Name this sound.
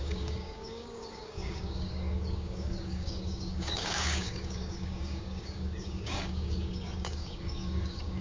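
bait boat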